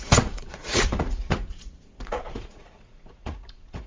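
Cardboard Pokémon card collection box being pried open, its stuck-together cardboard scraping and rubbing in several short rasps, the loudest in the first second and a half. The box is stuck fast and resists opening.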